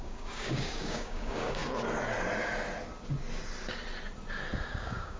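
A man breathing hard close to the microphone, two long heavy breaths, with a few light knocks and handling bumps as he moves about.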